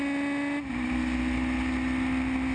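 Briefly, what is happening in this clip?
Formula BMW single-seater's motorcycle-derived 1.2-litre inline-four at full throttle, heard onboard over wind noise. The note climbs through the gears.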